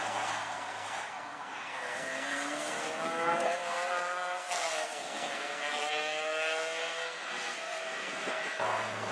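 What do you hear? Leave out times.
Porsche 911 race cars passing one after another, their flat-six engines rising and falling in pitch as they brake, shift and accelerate.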